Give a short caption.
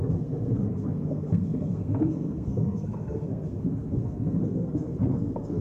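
Underwater ambience picked up by a diver's camera: a steady, low, muffled rumble.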